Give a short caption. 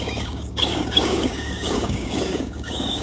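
ARRMA Big Rock 6S RC monster truck's brushless motor and drivetrain whining. The pitch rises and falls with throttle as the truck drifts, over the noise of its tyres spraying loose dirt.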